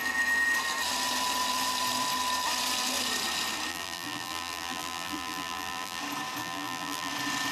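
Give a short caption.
Kitchen robot's motor running with a steady whine as its blade beats eggs into cooked sonhos dough, its pitch shifting a couple of times.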